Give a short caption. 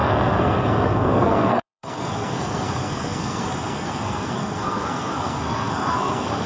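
Steady rushing roar of jet aircraft in flight, mixed with surf and wind noise on the microphone.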